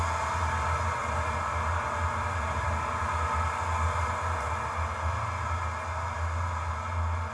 metal railing in Tampere Finland 2